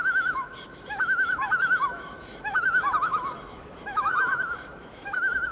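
Bird calls: a wavering, warbling tremolo in about five short phrases. Near the end comes a rising glide into a long held note.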